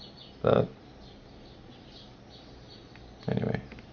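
A man's short hesitation sound, "uh", about a second in, and another brief voiced sound near the end. Between them the room is quiet, with faint, short high-pitched sounds.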